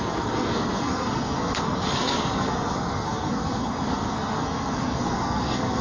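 Wind buffeting the microphone in a steady rumble, with one sharp crack about one and a half seconds in.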